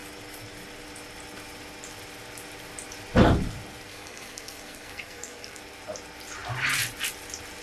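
Lamb kofta sizzling faintly in oil on a hot plate, with small scattered pops. There is a dull thump about three seconds in, and a louder burst of sizzling near the end as a second kofta goes down on the plate.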